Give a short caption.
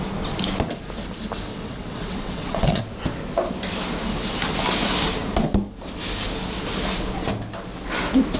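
Scattered knocks, taps and rustling from close movement on a tiled floor.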